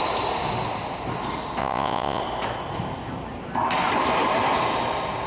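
Racquetball rally: the hard rubber ball is struck and smacks the court walls with a loud bang about three and a half seconds in, ringing and echoing around the enclosed court. An earlier hit is still echoing away at the start. Sneakers give short high squeaks on the hardwood floor in between.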